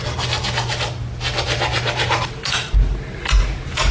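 Manual toothbrush scrubbing teeth in quick back-and-forth strokes, bristles rasping. In the last second and a half there are a few sharp knocks.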